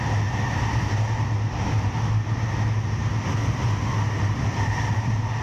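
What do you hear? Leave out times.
Electric special rapid train running at speed through a rail tunnel: a steady low rumble of wheels on rail, with a faint steady whine above it.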